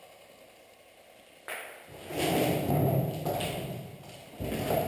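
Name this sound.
airsoft gun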